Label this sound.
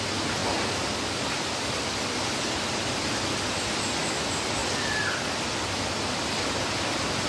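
rain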